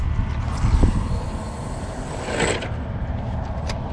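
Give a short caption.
Wind buffeting the microphone in a steady low rumble.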